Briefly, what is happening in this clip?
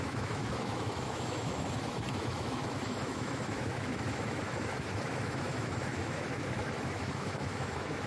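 Running water: a steady, even rushing flow.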